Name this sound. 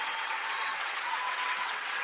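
applause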